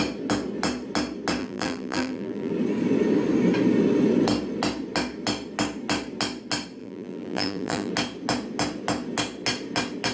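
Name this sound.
hammer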